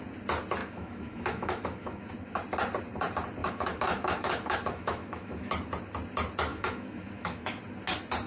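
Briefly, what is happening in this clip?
Metal spoon clinking against a ceramic bowl while stirring thick chocolate cake batter.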